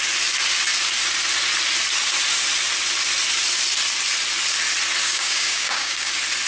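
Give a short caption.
Leafy greens sizzling as they are stir-fried in a hot pan, a steady hiss with a few clicks of the utensil against the pan.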